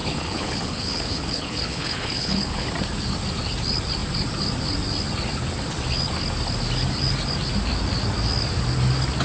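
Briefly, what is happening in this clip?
Insects chirring steadily: a fast pulsing trill and a continuous high, thin whine, over a low background rumble.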